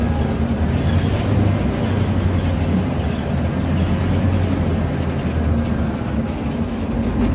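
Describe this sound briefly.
Scania K250UB city bus heard from inside the passenger cabin while driving. Its rear-mounted Scania DC09 five-cylinder inline diesel engine runs steadily, its note rising and falling several times as the bus pulls away and slows.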